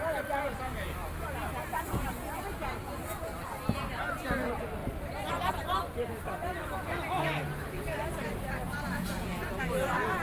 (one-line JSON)
{"title": "Ln., Minquan W. Rd., Datong Dist., Taipei City - Traditional markets", "date": "2012-11-04 08:43:00", "latitude": "25.06", "longitude": "121.51", "altitude": "13", "timezone": "Asia/Taipei"}